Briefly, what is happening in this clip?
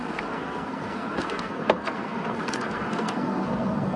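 Steady hum of a boat's outboard motor over water, with a few sharp clicks and knocks on the boat.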